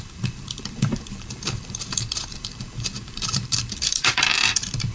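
Small screwdriver backing a screw out of a bare hard drive: a run of faint, irregular ticks and light scraping of metal, with a sharper click about four seconds in.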